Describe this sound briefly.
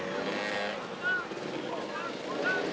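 Several motoball motorcycle engines idling and blipping at low speed.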